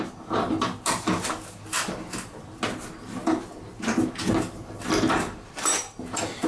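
Irregular clinks and knocks of an adjustable wrench working a transport bolt on the sheet-metal back of a washing machine.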